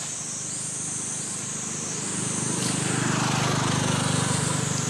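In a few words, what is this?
insects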